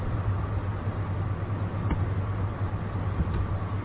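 Steady low background hum, with a few faint clicks from a computer keyboard as code is typed.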